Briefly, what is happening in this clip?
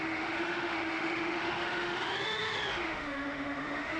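Hurricane wind whistling through the gaps around a closed door.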